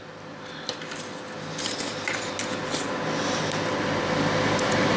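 Light, scattered clicks and taps of small plastic and metal parts being handled: a cordless cellular shade's plastic spring cartridge and its coiled metal spring turned over in the fingers. A faint steady hum lies underneath and grows slowly.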